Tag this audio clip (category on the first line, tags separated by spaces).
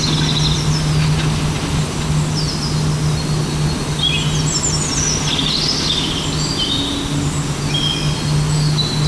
Soundscapes > Nature
sound-installation field-recording raspberry-pi